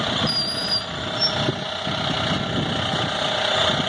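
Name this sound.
jeep engine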